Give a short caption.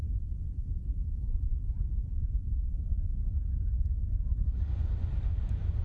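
Distant low rumble of a climbing Soyuz rocket's engines, its four strap-on boosters and core stage still burning.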